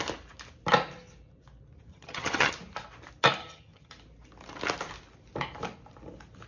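A Moonology oracle card deck being shuffled by hand, in a series of short, irregularly spaced shuffling bursts.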